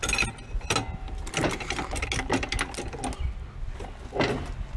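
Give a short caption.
Irregular metallic clinks and knocks of hand tools and car parts during work under a car, over a low rumble.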